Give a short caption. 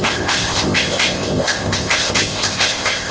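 Freight train wagons rolling past close by, their wheels clattering steadily over the rail joints, with intermittent high metallic squeal from the wheels.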